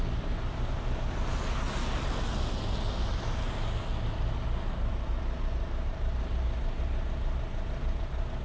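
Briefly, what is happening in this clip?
Steady running noise of a moving road vehicle heard from inside: a low engine and tyre rumble with a faint steady hum.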